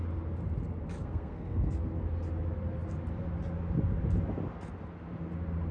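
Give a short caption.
Steady low engine drone that holds level without rising.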